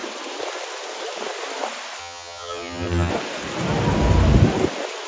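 Steady rushing roar of falling water and spray from Niagara Falls, heard from a boat close to the falls. A heavy low rumble swells for about two seconds after the middle and then drops away.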